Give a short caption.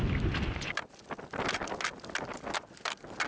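Split firewood being loaded and stacked by hand in a pickup truck bed: irregular knocks and clunks of wood on wood and on the bed, over a steady hiss of rain.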